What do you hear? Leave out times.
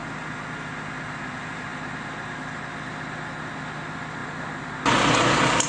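Charter coach buses' diesel engines idling steadily with a continuous hum.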